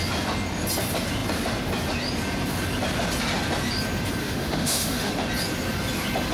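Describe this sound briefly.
Intermodal freight train's double-stack container cars and trailer flatcars rolling steadily past: a continuous loud rumble of steel wheels on rail with uneven clicks and clacks over the rail joints and a thin, steady wheel squeal.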